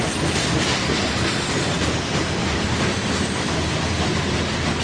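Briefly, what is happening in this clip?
Freight train's open-top hopper cars rolling past, steel wheels clacking over the rail joints in a steady, loud rumble of rolling noise.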